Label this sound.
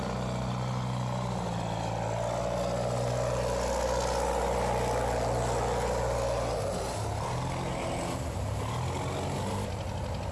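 boat engine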